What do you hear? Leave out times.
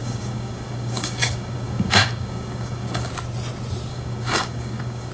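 Trading cards being handled on a table: scattered light clicks and taps.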